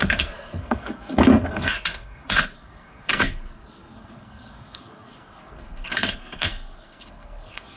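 Metal sockets and tools clinking and clattering while a 12 mm socket for a 3/8-inch drive ratchet is sought. Several sharp clinks come in the first few seconds, then a quieter stretch, then two more clinks about six seconds in.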